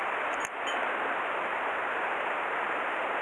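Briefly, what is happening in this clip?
Mountain stream water rushing steadily.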